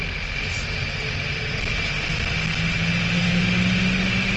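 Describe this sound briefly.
Mercedes-Benz LO-914 minibus's OM904 four-cylinder diesel running under way, heard from on board.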